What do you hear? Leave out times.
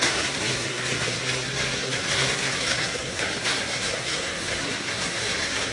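Steady hum and bubbling of an aquarium's aeration, air bubbling up through the water, with a few faint clicks.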